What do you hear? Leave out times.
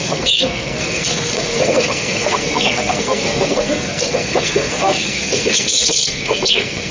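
Chickens clucking.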